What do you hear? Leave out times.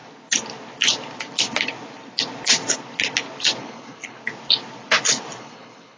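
Close-up chewing of sugar-coated peach gummy rings, with the sugar crust crunching between the teeth.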